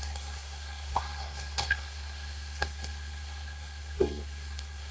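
A few scattered computer mouse clicks over a steady low hum, the loudest about four seconds in with a brief low tone.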